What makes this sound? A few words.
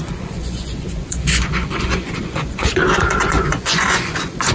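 paper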